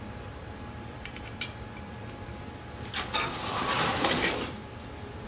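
Metal wheelchair caster parts and a metal plate clinking and scraping as they are handled and fitted together: a sharp click about one and a half seconds in, then a longer rattling scrape, and a shorter one near the end.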